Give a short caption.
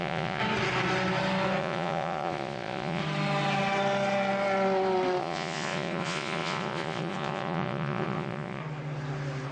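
Race truck engines running hard around a circuit. Several engine notes overlap, each rising and falling in pitch as the trucks accelerate and pass.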